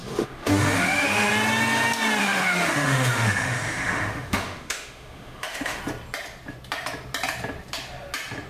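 Electric mixer grinder grinding lentils dry, without water. The motor starts about half a second in and runs for about three seconds, its pitch rising and then falling as it winds down. A run of clicks and knocks follows as the steel jar and its lid are handled and the lid is opened.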